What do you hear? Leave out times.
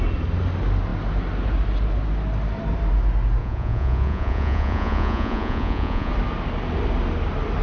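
Street traffic passing close by: cars and a minibus running past.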